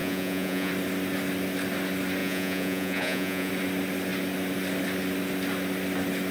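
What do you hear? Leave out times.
Steady mechanical room hum with a few low tones, broken by a handful of short knocks and clunks.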